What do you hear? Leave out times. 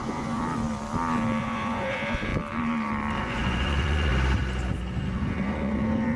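An African buffalo bellowing in distress while lions hold it down: long, drawn-out, wavering calls, repeated several times, with a vehicle engine running low underneath.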